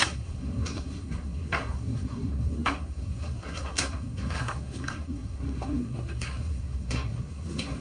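Small, irregularly spaced clicks and taps of pencils and crayons on desks as children draw, over a steady low room hum.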